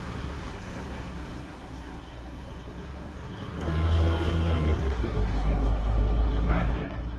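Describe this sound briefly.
Street traffic.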